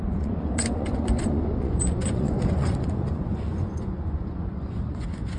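Small metal drill bits and sockets clinking against each other as they are sorted through by hand, in a few scattered light clicks.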